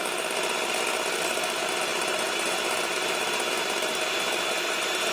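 Electric hand mixer running steadily, its beaters whipping instant coffee, sugar and water in a glass bowl to a froth.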